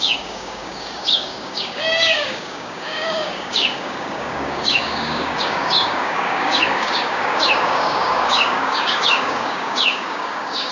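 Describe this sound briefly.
Blue tit chirping.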